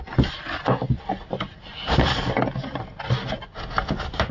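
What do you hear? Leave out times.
Wooden beehive frame parts knocking and clattering irregularly as they are set and pushed into a wooden frame-assembly jig, with wood scraping on wood between the knocks.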